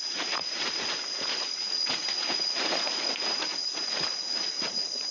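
Footsteps crunching through dry leaf litter, irregular and uneven, over a steady high-pitched drone of jungle insects.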